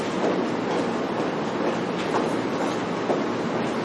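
Steady room noise, a constant even hiss and rumble, with a few faint clicks, likely from papers being handled.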